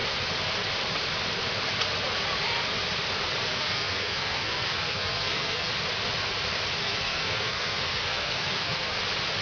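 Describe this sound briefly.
Steady, even rushing noise with no clear events, the kind made by running water, rain or microphone hiss.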